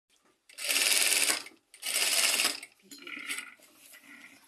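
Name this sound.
sewing machine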